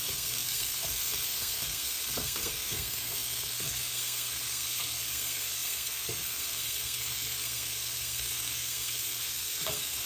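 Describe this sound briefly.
Green beans frying in oil in a hot pan: a steady sizzle, with a few light knocks of the utensil as they are stirred.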